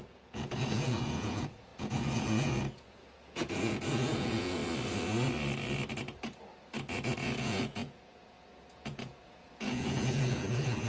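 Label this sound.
stepper motor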